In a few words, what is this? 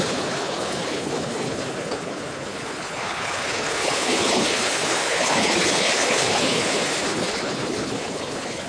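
ocean waves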